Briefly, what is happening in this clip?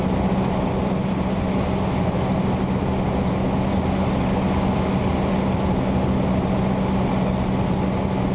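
Cessna 150's Continental O-200 four-cylinder engine and propeller running steadily in flight, heard from inside the cockpit along with wind noise.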